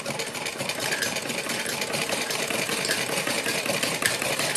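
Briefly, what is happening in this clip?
Domestic sewing machine running steadily, stitching a straight seam through layered fabric with a rapid, even run of needle strokes.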